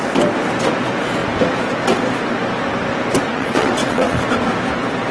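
Scattered light clicks and taps as a thin replacement waveguide cover is handled and fitted by hand inside a microwave oven's cavity, over a steady background hiss.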